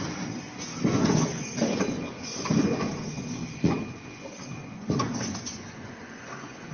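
Automatic N95 cup mask machine running, with irregular clunks from its moving stations and short hisses of air.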